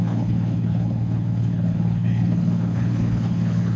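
A boat's engine running steadily under way, a loud, even low hum that does not change.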